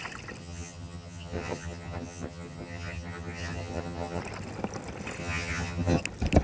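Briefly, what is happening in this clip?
Muffled underwater sound of sea water moving around a camera on the seabed.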